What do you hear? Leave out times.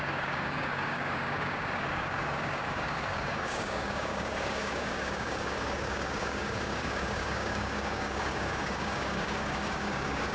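Level crossing warning bells ringing continuously while a passenger train approaches.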